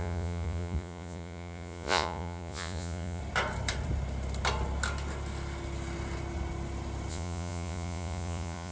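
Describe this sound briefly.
Diesel engine of a JLG G5-18A compact telehandler running and revving up and down as its grapple bucket works the dirt. The engine note climbs and sags as the hydraulics take load.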